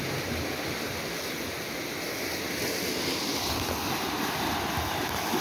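Canal water rushing and churning around the concrete piers of a syphon inlet, where the canal drops to pass under a river; a steady wash of water noise, with wind buffeting the microphone.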